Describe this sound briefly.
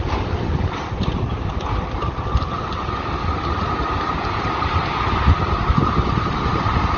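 A Melbourne B2-class articulated tram running along the rails and pulling into the stop. A few sharp clicks come early on.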